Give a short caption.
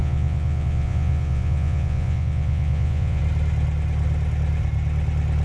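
Air-cooled Volkswagen Beetle flat-four engine running steadily while the car is driven, a steady low drone.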